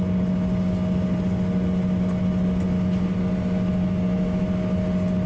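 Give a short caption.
Cabin noise of an Embraer E170 taxiing, heard from a seat over the wing: the steady drone of its GE CF34 turbofans at low taxi power over airflow hiss.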